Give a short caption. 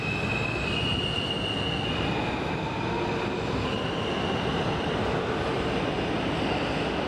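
R160 subway train accelerating out of an underground station.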